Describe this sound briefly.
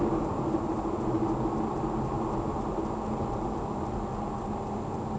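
Car driving noise heard from inside the moving car: steady road and engine noise.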